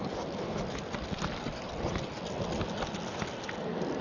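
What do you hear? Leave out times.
Steady rush of river water.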